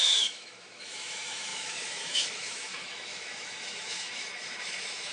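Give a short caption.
Oxyacetylene torch flame hissing steadily as it heats a copper heat-exchanger joint for brazing with a copper-silver-phosphorus rod.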